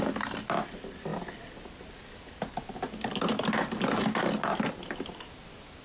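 Hard plastic peek-a-boo balls dropped into a plastic dinosaur ball-ramp toy, clicking and clattering as they fall through the holes and roll down its track, in a quick irregular run of knocks that is busiest about two and a half to four and a half seconds in.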